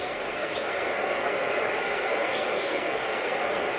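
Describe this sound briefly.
Outdoor ambience.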